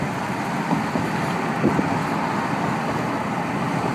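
Steady road and engine noise of a car driving slowly, heard from inside the car, with a light knock about half a second in and a slightly louder one about one and a half seconds in.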